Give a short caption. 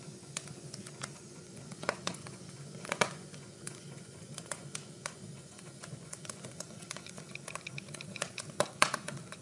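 Acacia logs burning in a cast-iron wood stove, crackling and popping irregularly.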